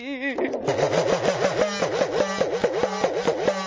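Udukkai hourglass drum played in a fast, even roll, its pitch swooping up and down in the drum's typical talking glide. The roll starts about half a second in, as a sung line ends.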